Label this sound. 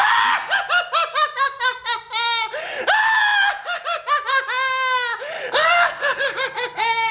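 laughter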